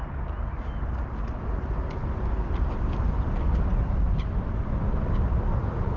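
Wind buffeting the microphone: a steady low rumble that grows somewhat louder, with a few faint, sharp clicks over it.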